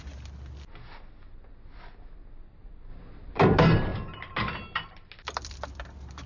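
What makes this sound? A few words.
ball joint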